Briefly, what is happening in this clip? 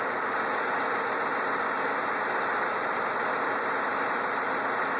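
Freshly rebuilt Ford 7.3 IDI turbo diesel V8 idling steadily.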